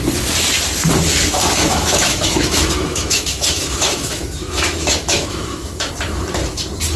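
Turkish tumbler pigeons moving about a loft floor, with scattered light taps and a brief wing flutter among soft pigeon sounds.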